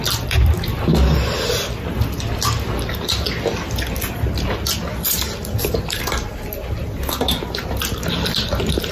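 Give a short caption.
Two people eating rice and curry with their hands: chewing and mouth noises, with fingers scraping and gathering rice on metal plates, making irregular small clicks.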